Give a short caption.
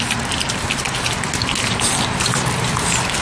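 Bulldogge puppy chewing a frozen raw fish, bones included: irregular wet crunches and sharp clicks of teeth, over a steady low background hum.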